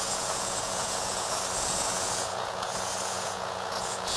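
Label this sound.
toy car motor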